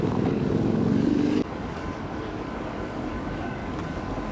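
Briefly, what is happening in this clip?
City street traffic noise as a green-and-yellow articulated Helsinki tram passes, with a faint steady whine.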